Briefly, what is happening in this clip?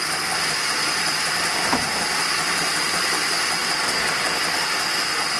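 Aster BR 52 live-steam model locomotive.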